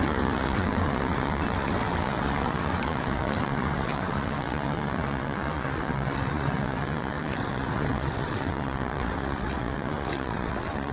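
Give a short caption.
City street traffic.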